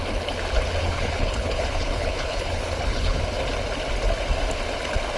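Shallow stream running over rocks, a steady rushing of water, with a low rumble of wind on the microphone underneath.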